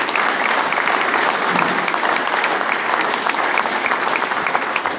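Audience applauding: many hands clapping at a steady level, stopping near the end.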